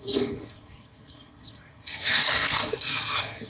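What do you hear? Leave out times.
Small birds chirping in short, high calls on and off throughout.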